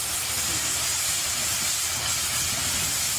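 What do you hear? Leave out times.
Steam traction engine hissing steadily as steam blows off.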